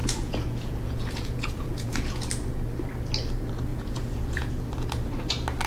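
Someone eating steamed blue crab: chewing, with scattered small clicks and crackles as the crab is picked apart, over a faint steady low hum.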